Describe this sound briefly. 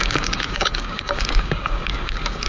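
Rain pattering as a dense, uneven patter of drops on the action camera's housing and on the sea surface. Wind rumbles low on the microphone underneath.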